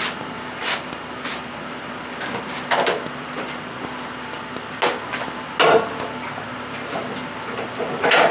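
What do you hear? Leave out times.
Lumber being handled on a portable bandsaw sawmill's bed with the mill shut off.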